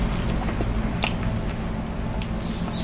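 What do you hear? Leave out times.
Wet mouth sounds of someone eating the fibrous pulp of a ripe palmyra palm (tala) fruit: biting and chewing, with a few sharp smacks.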